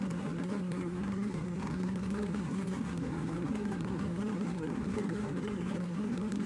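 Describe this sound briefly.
Green Mamba jet car's jet engine running steadily at full power on afterburner, a continuous loud roar that holds level without letting up.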